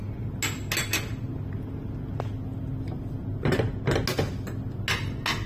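Stainless steel ladle knocking and scraping against a stainless steel cooking pot: a series of sharp metallic clinks in three bunches.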